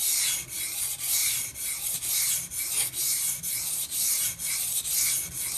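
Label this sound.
knife sharpening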